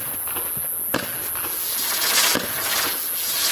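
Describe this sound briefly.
Vulcan Pyrotechnics 30 mm quiet firework cake firing.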